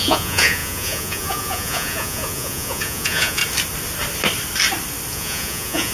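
Light clicks and crinkles of a disposable aluminium foil tray being handled and set down on a tabletop, with a sharper click about four seconds in and another just after.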